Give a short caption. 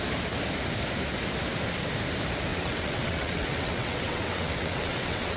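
Steady rushing of a fast mountain stream running white over rocks.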